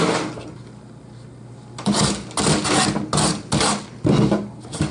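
Handling of a painted wooden shelf frame with a chicken-wire backing: a brief shuffling slide as it is shifted, then from about two seconds in a quick, irregular run of about ten short scrapes and taps of wood and wire against the table.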